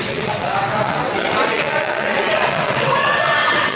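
Several young people's voices talking and calling out over each other, echoing in a large sports hall, with thuds on the hard floor. The voices grow a little louder about one and a half seconds in.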